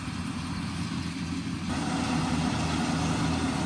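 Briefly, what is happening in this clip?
Yanmar 850 combine harvester's diesel engine running steadily under load while cutting rice in boggy ground.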